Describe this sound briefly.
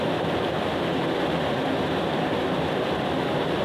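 Steady rushing of white water from a river rapid, an even roar without a beat.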